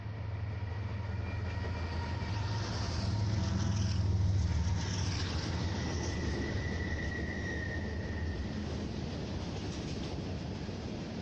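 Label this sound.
freight train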